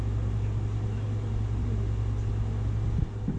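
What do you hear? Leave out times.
A steady low machine hum, unchanging throughout, with a few short clicks.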